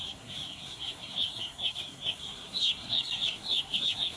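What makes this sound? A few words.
chicks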